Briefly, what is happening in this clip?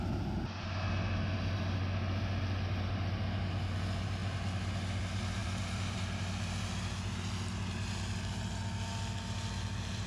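New Holland TX62 combine harvester running steadily as it cuts and threshes field beans: a continuous engine and machinery drone with a strong low hum.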